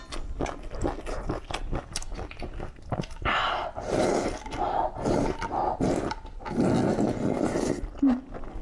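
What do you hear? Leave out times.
Close-miked slurping and chewing of spicy tofu soup, with loud noisy slurps now and then, mixed with short clicks of a spoon and chopsticks against a metal bowl.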